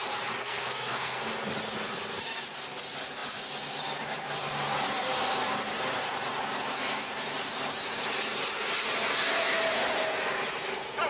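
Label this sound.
spray gun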